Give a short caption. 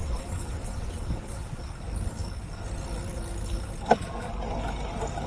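Wind buffeting the microphone and bicycle tyres rolling over a paved cycle path: a steady low rumble.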